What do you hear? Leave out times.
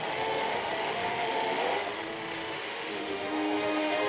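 Electric countertop blender running, puréeing chunks of overripe banana.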